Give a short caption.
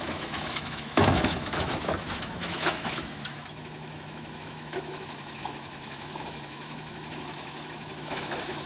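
Side-loader garbage truck running steadily while its automated arm lifts and tips wheeled carts into the hopper.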